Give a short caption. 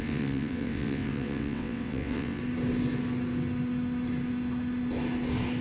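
Forging manipulator's hydraulic drive running with a steady hum and drone as its tong arm moves, with a couple of brief swells of noise.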